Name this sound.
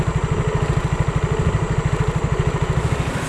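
engine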